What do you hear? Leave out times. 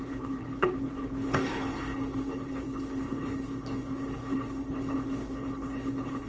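A serving spoon clanking and scraping against a skillet and a ceramic baking dish as meat sauce is scooped and spooned over pasta.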